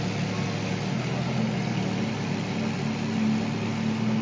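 Ferrari V8 engine idling steadily at low revs.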